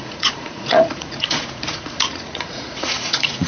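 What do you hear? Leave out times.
Close-miked eating sounds: chewing of a breaded chicken sandwich, with a string of short, sharp mouth clicks and smacks.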